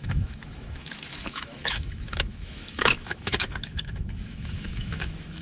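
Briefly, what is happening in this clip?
Metal climbing hardware such as carabiners clinking, with scraping on rock, in an irregular run of clicks and knocks while descending by rappel.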